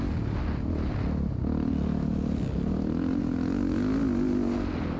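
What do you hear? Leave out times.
Motocross dirt bike engine revving up and falling back again and again as the bike accelerates, shifts and slows around a dirt track.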